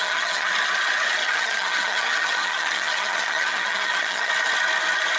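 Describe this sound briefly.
Two sharp clicks.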